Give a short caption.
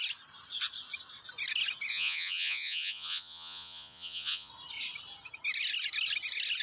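Songbirds singing: repeated bursts of rapid, high chirping and warbling phrases with short gaps between them.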